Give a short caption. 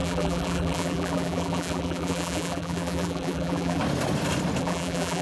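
Sugar beet rescreener running: its conveyor belts and vibrating shaker make a steady, loud mechanical din. Through it comes a continuous clatter of small knocks as beets and dirt tumble through the machine and off the conveyors.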